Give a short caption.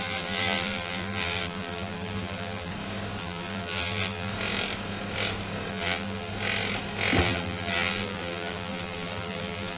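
Corded Magnessage handheld massager running with a steady low hum while held against a cat's fur, with a few brief rustles and knocks from handling.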